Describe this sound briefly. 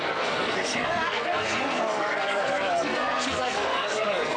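Crowd chatter: many voices talking at once, none standing out.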